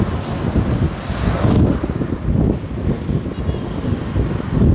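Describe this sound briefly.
Traffic and road noise heard from a moving vehicle, mixed with wind buffeting the microphone in uneven gusts of low rumble.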